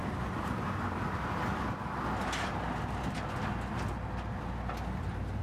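A car's engine and tyre noise, heard from inside the cabin while it drives on the freeway, as a steady rumble and road hiss. A brief louder swish comes about two seconds in.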